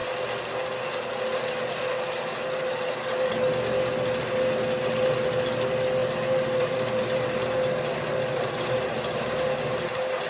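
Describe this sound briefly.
Small vertical bandsaw running and slowly ripping a brass bar lengthwise, the blade cutting steadily through the metal.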